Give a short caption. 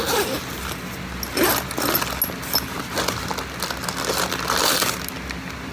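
A small fabric backpack being unzipped and rummaged through: a zipper, scattered clicks and rustles, and the crinkle of a plastic pack of wet wipes being taken out.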